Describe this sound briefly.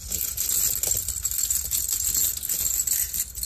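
Costume jewelry being handled.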